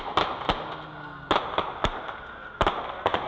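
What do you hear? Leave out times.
Fireworks going off: about a dozen sharp bangs at irregular intervals, some in quick pairs.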